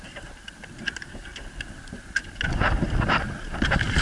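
Rumbling, rustling noise of the action camera being jostled, with wind on its microphone. It grows much louder about two and a half seconds in and carries scattered clicks and knocks over a faint steady high whine.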